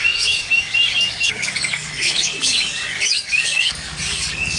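Many caged songbirds chirping and calling at once, a dense overlapping chorus of high chirps and short sweeping calls. Through it runs a fast series of short repeated whistled notes, all at the same pitch.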